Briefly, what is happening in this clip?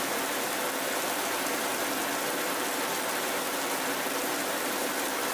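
Steady, even rush of rain and wind, unchanging in level throughout, with a faint steady hum underneath.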